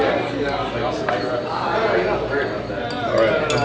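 Restaurant dining-room chatter, with a few light clinks of a spoon against a small ceramic dish and cutlery on plates, several of them near the end.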